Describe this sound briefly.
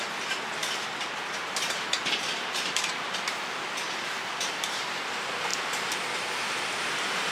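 Water boiling hard in a metal wok over a gas burner, a steady hiss and bubbling as greens blanch, with scattered clinks of a metal spatula and wire skimmer against the wok.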